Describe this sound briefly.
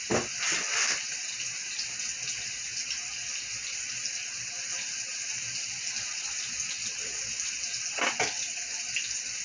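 Boneless, skinless chicken breasts searing in hot oil in a skillet: a steady sizzle.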